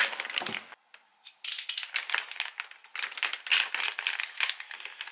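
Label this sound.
plastic bag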